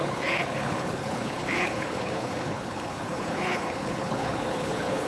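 A duck quacking three times, short rough calls spaced about one to two seconds apart, over a faint steady hum.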